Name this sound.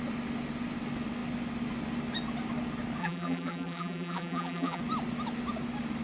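puppy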